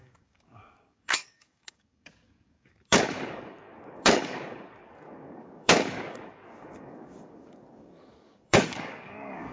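AR-15-style rifle fired four times at uneven intervals, each shot ringing out in a long fading echo. A single short sharp crack comes about one and a half seconds in, before the first shot.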